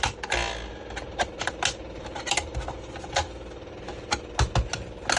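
Irregular sharp plastic clicks and snaps, with a brief scrape about half a second in, as a thin pry tool levers the plastic port panel off the casing of a ZTE MC801A 5G router.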